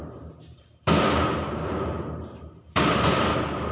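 Large bass drum on a stand struck with a beater, beating the count for a group exercise: two strokes about two seconds apart, each ringing on until the next, with the last of an earlier stroke fading at the start.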